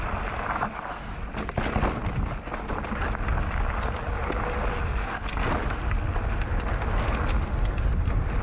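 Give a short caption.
Mountain bike descending a dirt singletrack: wind rushing over the ride-mounted microphone, tyres rolling over the ground and the bike rattling over bumps.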